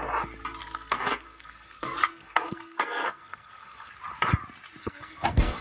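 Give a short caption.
Julienned ginger frying in oil in a wok, with a spatula stirring and scraping against the pan in repeated clicks over a light sizzle.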